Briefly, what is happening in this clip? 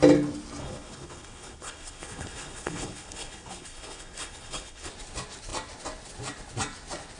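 Kooks steel headers knocking and scraping against the engine block as they are held and shifted into place.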